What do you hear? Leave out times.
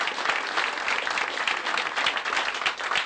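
A crowd applauding: many hands clapping steadily.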